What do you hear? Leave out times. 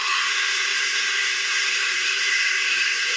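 Metal lathe running, its carbide tool turning down a long steel hammer handle.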